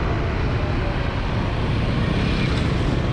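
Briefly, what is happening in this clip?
Carburetted motor scooter engine running steadily while riding, under heavy wind and road noise, swelling louder a few times as other vehicles pass.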